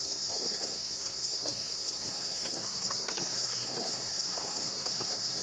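A steady high-pitched insect drone with faint regular ticks, and one short falling bird call right at the start.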